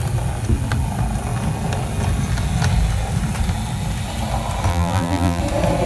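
Model railway locomotive running along the track: a low rumble with irregular sharp clicks as the wheels pass over rail joints and points, and a faint higher hum from about four and a half seconds in.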